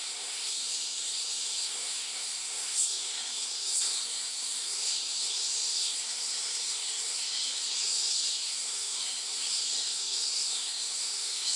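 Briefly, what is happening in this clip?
Steady high-pitched insect chorus.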